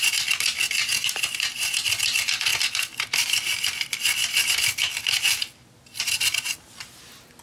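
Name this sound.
brush scrubbing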